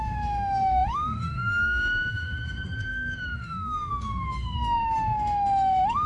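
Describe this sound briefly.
A Portland and Western freight train's cars rumble past, with the crossing's mechanical bells ringing.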